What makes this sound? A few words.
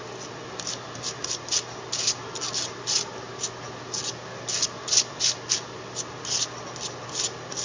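palette knife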